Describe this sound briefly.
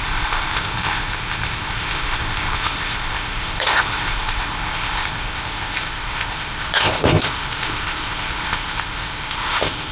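Shredded jicama, carrot and green beans stir-frying in a wok: a steady sizzle that slowly fades.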